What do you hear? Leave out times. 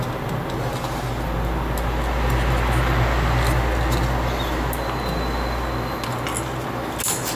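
Light clicks and taps of tablet parts being handled: the mainboard and plastic frame knocking and pressing together on a silicone work mat.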